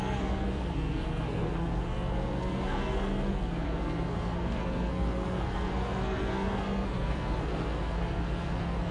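Car under full-throttle acceleration from about 70 to 145 km/h: steady engine drone with road and wind noise, the engine note shifting in steps about a half, three and a half and six and a half seconds in.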